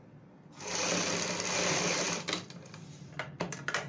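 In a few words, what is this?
sewing machine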